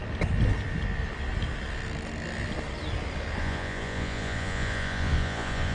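A motor vehicle's engine running: a steady low rumble with a faint whine above it.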